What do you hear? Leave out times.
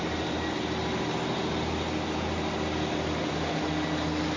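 A Great Western Railway Networker Turbo diesel multiple unit at the platform.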